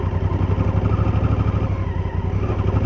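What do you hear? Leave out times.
Honda Africa Twin's parallel-twin engine running under way, picked up by a microphone close to the engine.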